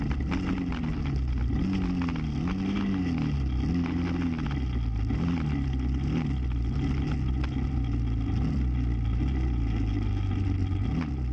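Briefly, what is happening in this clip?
ATV engine running while under way.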